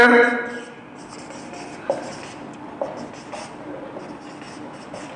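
Marker pen writing on a whiteboard: faint, separate short strokes as letters are drawn.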